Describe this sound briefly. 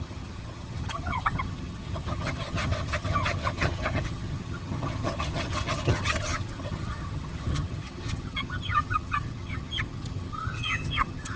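Farmyard poultry calling.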